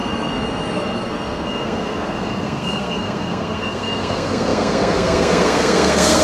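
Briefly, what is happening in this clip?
Metrolink tram running on its rails over a steady rumble of city traffic.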